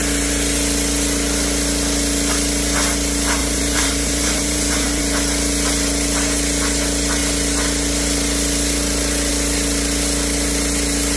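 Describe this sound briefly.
Pressure washer running steadily, its motor and pump droning under the hiss of the jet on concrete.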